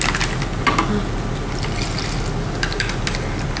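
Dyed vinegar being poured from a plastic test tube into a zip-lock bag, a steady soft trickle of liquid.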